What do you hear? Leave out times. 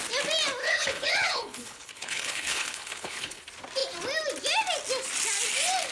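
Tissue paper and wrapping paper rustling and crinkling as gifts are pulled from a bag.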